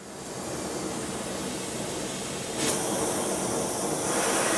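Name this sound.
welding arc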